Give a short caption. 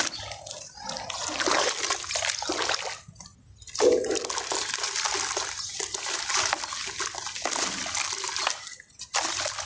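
Hands working in a plastic tub of water and dissolving dry sand-and-cement powder: splashing and sloshing in uneven bursts.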